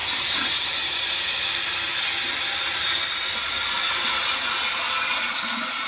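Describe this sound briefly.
American Standard Cadet II toilet flushing with the tank lid off: a steady rush of water as the tank drains out past the lifted red flapper, while the ball-float fill valve runs to refill it.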